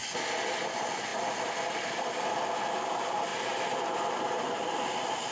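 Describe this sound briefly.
Handheld plasma torch cutting 1/8-inch (11-gauge) steel plate.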